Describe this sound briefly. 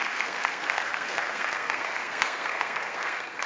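Audience applauding.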